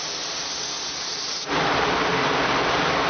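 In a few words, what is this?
spray gun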